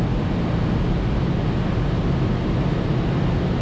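Interior noise of a VW Golf GTI Performance (Mk7.5) at about 210–220 km/h and still accelerating: a steady, loud low drone of road and wind noise, with the turbocharged four-cylinder engine staying in the background.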